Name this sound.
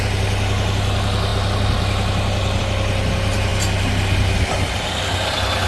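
diesel engine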